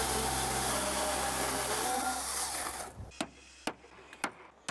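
Chainsaw cutting through timber, the cut ending about three seconds in. Then four sharp knocks about half a second apart, a hammer driving nails into a wooden rafter.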